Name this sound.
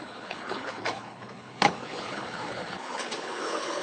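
skateboard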